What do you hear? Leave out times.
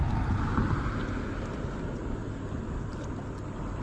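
Small waves lapping at a boat and light wind on the microphone, over a faint steady low hum.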